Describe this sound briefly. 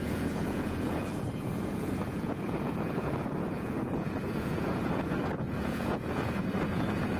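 Steady, loud wind buffeting on the microphone of a moving motorcycle, with the motorcycle running and the tyres on the road underneath.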